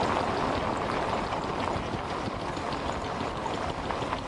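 Steady rush of wind and road noise recorded from a moving vehicle on a gravel road, with no distinct engine note standing out.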